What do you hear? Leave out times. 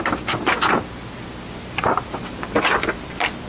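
Paper instruction sheets rustling and crinkling in short spells as they are handled and a folded leaflet is opened out.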